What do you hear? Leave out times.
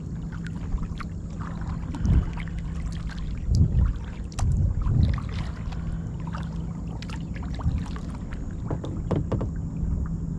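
Sounds of a fishing kayak on the water.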